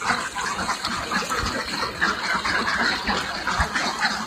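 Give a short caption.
A large flock of domestic ducks quacking continuously, many calls overlapping into a steady clamour.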